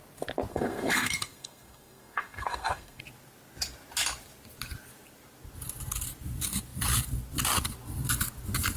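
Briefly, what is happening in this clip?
Makeup being handled over a glass dish of clear slime: a run of sharp clicks and taps.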